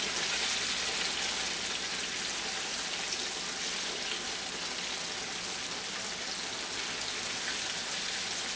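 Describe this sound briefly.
Floured raw chicken breast pieces frying in hot oil in a cast-iron skillet.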